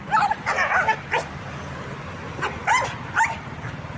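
Young dog on a leash barking at an approaching decoy: a quick run of barks in the first second and a half, then two more about three seconds in.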